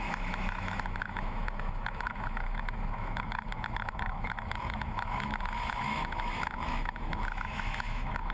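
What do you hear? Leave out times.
Polaris RZR 800 side-by-side's twin-cylinder engine running hard at speed, its pitch rising and falling as it revs, over a steady rush of road and wind noise.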